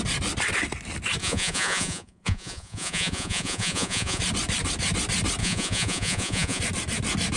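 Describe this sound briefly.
A bone guitar-nut blank rubbed back and forth on a sheet of sandpaper in quick, steady strokes. It comes in two long runs with a pause between them. The 5 mm blank is being sanded down toward the roughly 3 mm thickness of a Fender-style nut.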